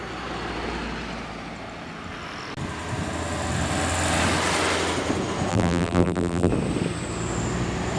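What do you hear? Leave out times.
A car and several diesel trucks driving past one after another, each one's engine and tyre noise rising as it nears and fading as it goes.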